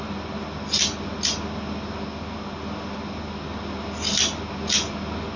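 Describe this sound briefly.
Hair-cutting scissors snipping through hair.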